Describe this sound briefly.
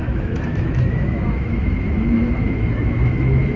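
Kinki Sharyo electric multiple-unit train pulling away from a station, heard from inside the car.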